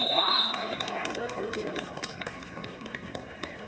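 A referee's whistle blast that stops about half a second in, then men shouting on the pitch with scattered sharp knocks.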